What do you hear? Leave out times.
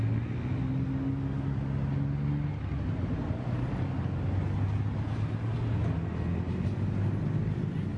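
Motor vehicle engine running close by amid street traffic noise, a steady low hum whose pitch drifts slowly up and down.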